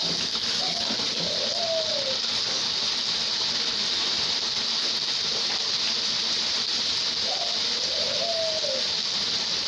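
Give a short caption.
Chili paste frying in oil in a black carbon-steel wok: a steady sizzle.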